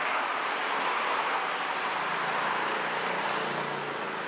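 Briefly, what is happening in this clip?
Steady road traffic noise from cars passing on a busy city road.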